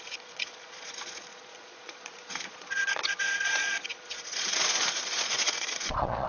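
Electric sewing machine running in short bursts, stitching through plastic tarpaulin, with the stiff tarp rustling as it is fed.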